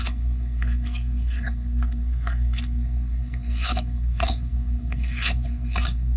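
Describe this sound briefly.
Paper trading cards being handled: a string of short, sharp snaps and slides as cards are flicked one at a time to the front of the stack.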